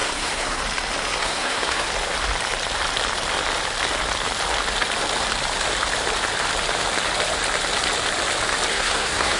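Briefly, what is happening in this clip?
Steady rain falling on street and pavement: an even hiss with scattered drop ticks.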